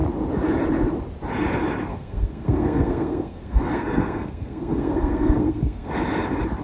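A person breathing hard close to the microphone, faint, in and out about once a second: out of breath after a steep climb.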